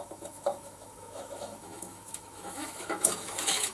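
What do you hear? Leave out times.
Hands handling a thin sheet-metal drip chute under a motorcycle oil filter: bursts of rubbing, light crinkling and small metallic clicks and taps.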